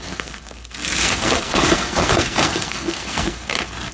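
Thin plastic bag crinkling and rustling as it is handled right against the microphone, in loud bursts about one to two and a half seconds in and briefly again near the end.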